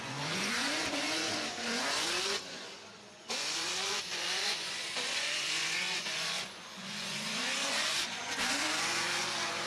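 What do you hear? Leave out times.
Drift cars sliding through a corner: engines revved hard, pitch climbing and falling again and again as the drivers work the throttle, over the hiss and screech of tires spinning and sliding.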